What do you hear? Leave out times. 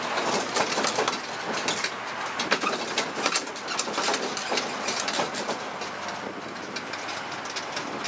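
Tourist road train rolling slowly, heard from inside its open carriage: steady engine and road noise under a constant rattle and knocking of the carriage.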